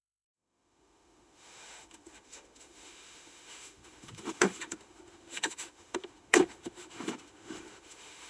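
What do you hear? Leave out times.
Hard plastic tool case being handled and opened, with several sharp clicks from its catches and lid.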